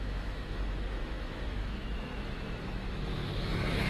金城一路52巷, East Dist., Hsinchu City - Next to the construction site
Next to the construction site, traffic sound, Binaural recordings, Sony PCM D100+ Soundman OKM II